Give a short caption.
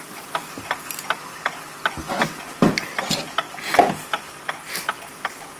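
A clock ticking with a steady, even beat, broken by a few louder knocks as the brass clock movement is handled and set into a wooden test stand.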